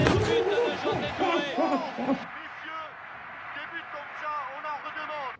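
Football match sound from a television: a commentator and shouting stadium crowd, many voices rising and falling in pitch. It cuts off suddenly near the end, followed by a short burst of noise.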